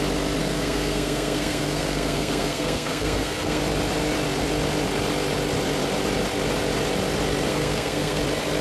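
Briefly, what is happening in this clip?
Sustained automatic fire from the firing line, with vehicle-mounted rotary miniguns running as one continuous buzz at an even level.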